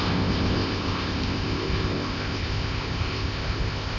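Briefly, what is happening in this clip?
Steady low rumble and hiss of a paint booth's ventilation fans, with scattered faint clicks.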